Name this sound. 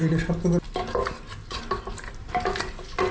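pot stirring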